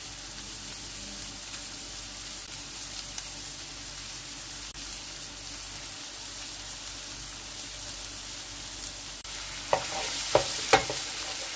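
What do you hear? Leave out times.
Chicken, eggplant and chillies sizzling in a nonstick frying pan while being stirred with a wooden spatula that knocks and scrapes against the pan.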